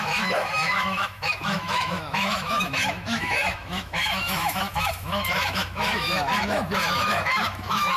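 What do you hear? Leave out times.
A flock of white domestic geese honking.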